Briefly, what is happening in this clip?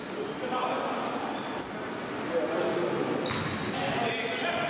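Live game sound of an indoor basketball game: the ball bouncing on the hardwood floor, shoes squeaking on the court, and players' voices calling out, all echoing in the gym.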